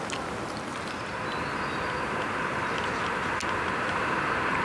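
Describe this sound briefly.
ChS4 electric locomotive hauling a passenger train, its rumble growing steadily louder as it approaches.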